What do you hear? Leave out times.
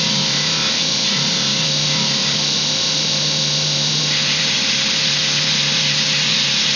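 Belt grinder running with a steady motor hum while a wooden axe handle is sanded against the abrasive belt, the rasp of the belt on wood rising and easing as the handle is worked.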